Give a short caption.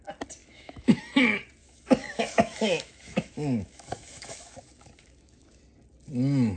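A man's voice reacting to the burn of a super-hot chili chip.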